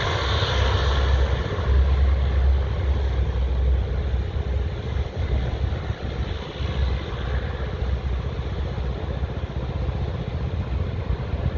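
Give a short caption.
C-130 Hercules military transport with its four turboprop engines and propellers droning.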